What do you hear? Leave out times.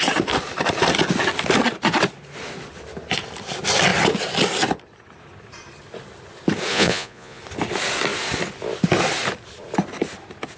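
A cardboard box being opened and unpacked by hand: irregular bursts of scraping and rustling packaging with clicks and knocks, broken by a few short pauses.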